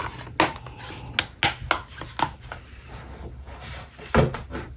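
Clear plastic stamp-set and die storage cases being handled and set aside on a desk: a scatter of sharp plastic clicks and taps, with a duller knock about four seconds in.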